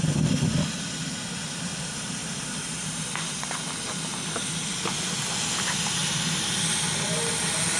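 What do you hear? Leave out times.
Gas burner of a single-tank Olis LPG pasta cooker: a few loud clicks.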